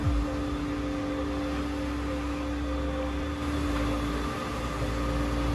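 Wet vacuum's motor running steadily with a constant hum while its floor wand sucks up cleaning slurry from a tiled floor.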